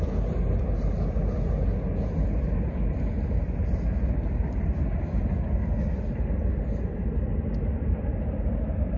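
Wind buffeting the microphone: a steady low rumble with no pauses.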